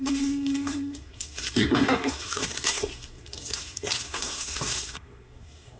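A box cutter slits the seal on a cardboard gift box, with a steady buzzing scrape lasting about a second near the start. A clear plastic seal sticker then crackles and tears as it is peeled off the box.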